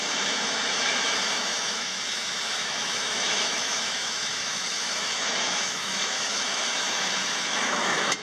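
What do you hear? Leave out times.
A gas torch roars steadily while heating rivets.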